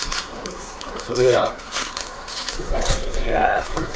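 A baseball card pack's wrapper being torn open by hand, with crinkling and tearing in short spurts, under a person's voice that is louder.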